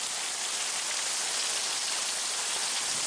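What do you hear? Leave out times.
Heavy thunderstorm downpour: rain falling steadily in a dense, even hiss.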